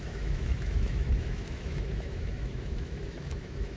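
Light rain falling on an apple orchard, a steady hiss with faint scattered drop ticks, over a low, uneven rumble.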